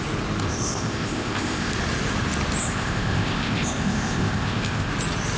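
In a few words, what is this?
ambience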